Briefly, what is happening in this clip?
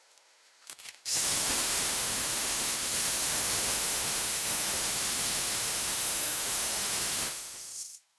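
Makita corded power drill running at full speed with a rotary attachment grinding into the wood of a staff, a loud harsh grinding noise.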